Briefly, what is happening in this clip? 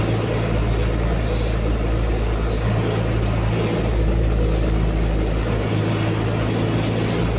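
Steady engine and road noise from inside the cabin of a moving vehicle, a continuous low rumble.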